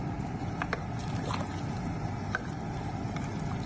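A spoon stirring soup in a stainless-steel pot, giving a few light clicks against the pot over a steady low rumble.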